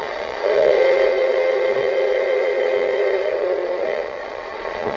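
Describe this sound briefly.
Whistle of a gauge 1 model of a DB class 01.10 steam locomotive, sounding a chord of several steady tones.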